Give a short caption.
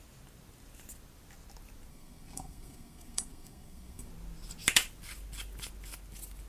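Irregular sharp clicks and taps of plastic makeup packaging being handled over a countertop: a concealer tube's wand applicator pulled out and pushed back, caps and containers set down, sometimes several quick clicks together.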